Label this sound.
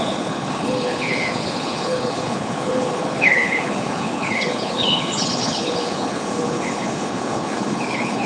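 birds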